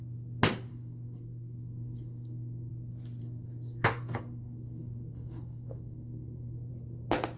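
Three short, sharp clacks, about three seconds apart, of small objects such as a hairbrush being handled and put down, over a steady low hum.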